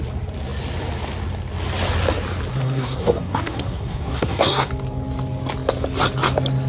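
A boat engine droning low and steady, joined about two and a half seconds in by a steady humming tone. Scattered small clicks and rustles from gloved hands handling bait.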